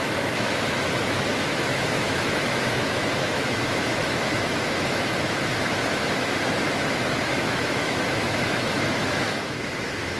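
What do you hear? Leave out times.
The Teesta river in flash flood: fast, muddy floodwater rushing as a steady loud noise.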